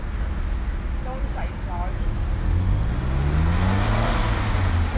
Standing by river bridge opposite car park
Newton Abbot, Devon, UK